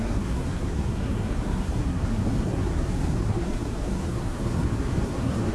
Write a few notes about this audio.
stormy evening, mic in the window, street ambience, rustling leaves, the city, the country & me: january 2, 2015